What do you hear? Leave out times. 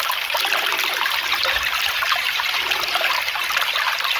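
Shallow rocky creek running over stones: a steady rush and trickle of water.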